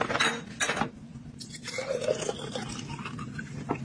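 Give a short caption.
Glass jars clinking and knocking as they are handled and set down.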